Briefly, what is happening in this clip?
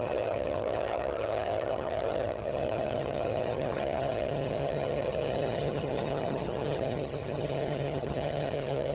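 Motorcycle engine running steadily while riding along, with a constant drone.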